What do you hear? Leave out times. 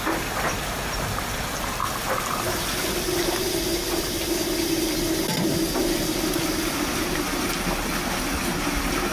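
Glass tea glass, saucer, fork and crockery clinking and tapping on a wooden table, a dozen or so short sharp clinks.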